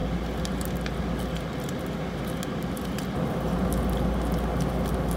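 Slime with chunks in it being pulled apart and squished by hand, giving faint, scattered clicks.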